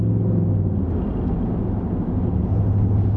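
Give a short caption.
Ford F-150's 5.0 V8 with MBRP side-exit exhaust, heard from inside the cab pulling under acceleration.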